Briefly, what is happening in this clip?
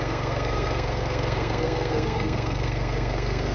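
1971 John Deere 140 H3 garden tractor's single-cylinder Kohler engine running steadily while the tractor pulls a Brinly sleeve-hitch moldboard plow through sod.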